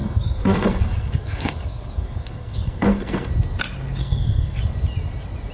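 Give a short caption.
Outdoor rural ambience: small birds chirping in short repeated trills, with scattered sharp knocks and a low steady hum underneath.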